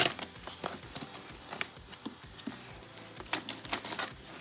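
Rotary cutter slicing through packing tape on a cardboard box: a loud rasping rip at the start, then scattered sharp clicks and taps as the blade and hands work along the tape.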